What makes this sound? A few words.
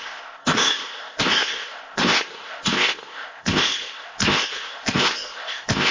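rifle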